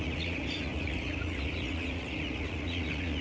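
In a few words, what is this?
chickens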